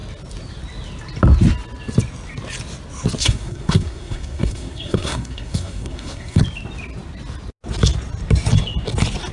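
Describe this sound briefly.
Steel spoon scraping and clicking against a steel bowl while stirring rice flour, grated coconut and hot water into a dough, in irregular soft scrapes and taps.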